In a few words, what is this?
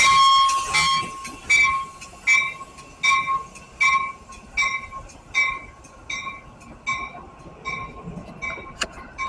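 commuter train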